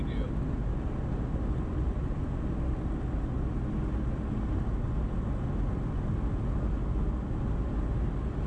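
Car driving at road speed: a steady hum of tyres and engine, with no change in pace.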